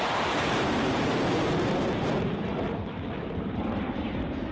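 F-16 Fighting Falcon jet noise from a pass overhead. For about the first two and a half seconds it is a loud roar, then the high hiss drops away and the roar goes on, lower, as the jets move off.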